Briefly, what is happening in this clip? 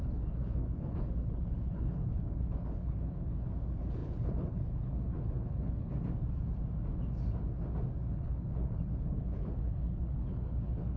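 A JR West 227 series electric commuter train at a station platform, with held tones over the platform noise.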